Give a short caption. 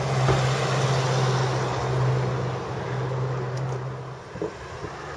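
A motor vehicle's engine running close by with road hiss.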